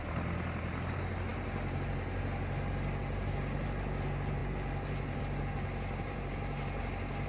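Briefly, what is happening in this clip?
Vintage Ford tractor engine running steadily under way, heard from the driver's seat.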